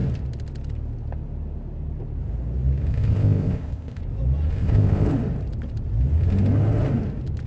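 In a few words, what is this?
car engine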